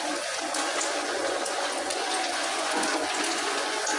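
Potato seekh kababs shallow-frying in a little hot oil in a frying pan: a steady sizzle with occasional small crackles.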